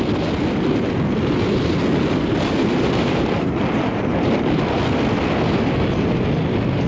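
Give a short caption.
Wind buffeting the camera's microphone: a loud, steady rushing noise with no distinct events in it.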